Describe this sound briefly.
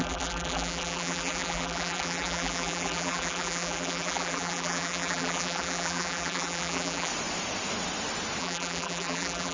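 Steady heavy typhoon rain pouring down in a hiss, with no let-up.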